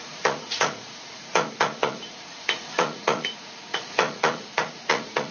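Cleaver chopping chicken on a thick wooden chopping block: a run of sharp chops, each with a woody thud, about three a second in short groups.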